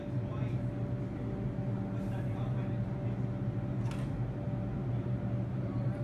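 Steady electrical hum of an R142 subway train standing at the platform, with a low drone and a thin steady tone from its motors and air-conditioning equipment. A single sharp click comes about four seconds in.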